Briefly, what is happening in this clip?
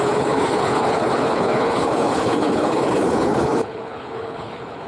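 A JR Kyushu KiHa 125 diesel railcar pulls out and runs past close by, its engine and wheels getting louder as it comes, with a slowly rising whine at its loudest.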